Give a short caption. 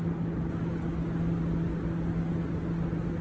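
A steady low mechanical hum at one constant pitch, with a few faint high ticks.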